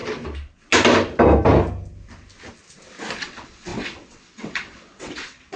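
Knocks and clatter of a saw chain and tools being handled and set down at a workbench, loudest in a cluster a second or so in, then lighter scattered taps and footsteps.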